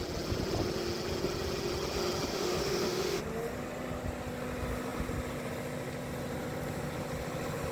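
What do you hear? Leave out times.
The drill rig's power pack engine runs steadily under load.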